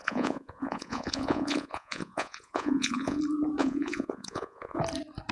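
Close-miked mouth eating a mouthful of rice and crispy fried food: wet chewing with many irregular crunchy clicks. A low hum in the throat comes in twice, about halfway and near the end.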